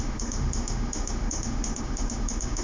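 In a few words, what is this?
clicking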